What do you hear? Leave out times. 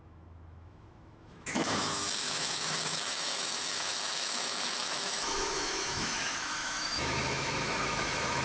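Electric arc welding on aluminium sheet, a loud steady hissing noise from the arc.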